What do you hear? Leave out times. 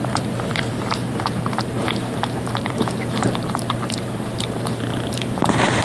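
Maltese puppy lapping milk from a bowl.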